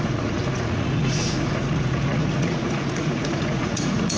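Mango slices in sugar syrup simmering in an aluminium pot, a steady bubbling hiss with a low hum under it. Near the end, a few sharp clinks as a small glass jar of food colour taps against a metal spoon.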